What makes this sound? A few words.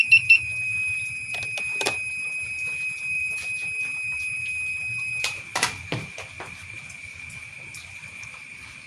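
multimeter buzzer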